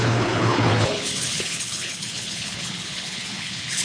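A low steady hum for about the first second, then, after an abrupt change, the faint hiss and sizzle of pork buns steam-frying in a wide iron pan, with a brief crackle near the end.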